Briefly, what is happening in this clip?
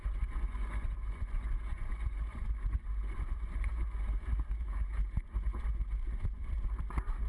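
Mountain bike rolling over a rough dirt forest trail: a steady low rumble with constant small rattles and knocks from the bike jolting over the ground, muffled by a sealed waterproof camera housing on the handlebar.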